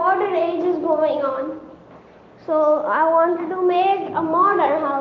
Beacon House Society Rd, Beacon House Society, Lahore, Punjab, Pakistan - my view
19 July 2018, ~08:00